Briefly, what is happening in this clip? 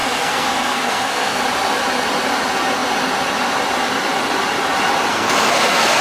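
Steam locomotive venting steam in a loud, steady hiss.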